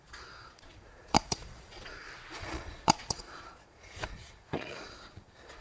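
Footsteps and rustling through rough wet grass as a man walks up to a metal field gate. Two pairs of sharp knocks come about one and a half seconds in and about three seconds in.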